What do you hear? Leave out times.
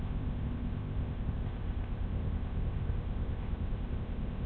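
A low, steady droning hum over loud hiss, picked up by a cheap security camera's microphone.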